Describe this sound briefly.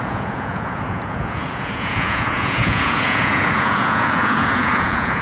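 Turbofan engines of a twin rear-engined regional jet on final approach with its gear down.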